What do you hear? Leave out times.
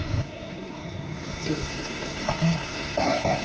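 Onions and tomatoes sizzling in oil in an aluminium pressure cooker while a spatula stirs and scrapes across the pot's base. There is a steady frying hiss under irregular scraping strokes, with a few sharper knocks of the spatula.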